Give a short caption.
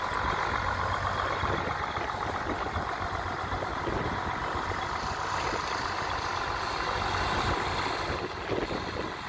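Vintage Case farm tractor engine running at low speed as the tractor is moved up to and hitched to the pulling sled.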